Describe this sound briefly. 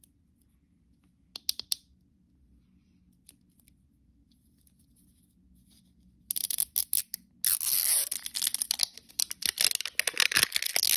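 Plastic film wrapper on an L.O.L. Surprise doll ball being torn open and crinkled, in two long spells of tearing and rustling. Scattered clicks and taps of handled plastic come between them.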